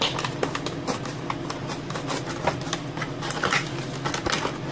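Cardboard Matchbox 5-pack box being pulled open by hand, with irregular crackling and clicking of the card flaps and the clear plastic blister tray inside. There are sharper clicks about a quarter second in and again near the end.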